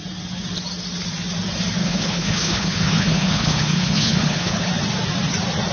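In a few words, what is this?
hum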